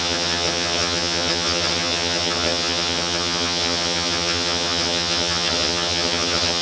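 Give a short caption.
Allis-Chalmers Gleaner M2 combine running steadily while its unloading auger pours soybeans into a gravity wagon.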